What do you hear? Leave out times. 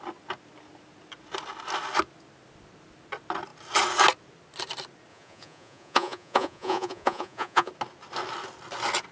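Metal tweezers clicking and scraping against the plastic hull of a ship model as masking tape is peeled off and crumpled, in short irregular bursts.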